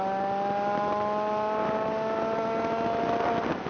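Two-stroke 100cc kart engine at full throttle, its note climbing slowly as the kart gathers speed down the straight. About three and a half seconds in, the note breaks up and the revs fall away as the throttle is lifted for the next corner.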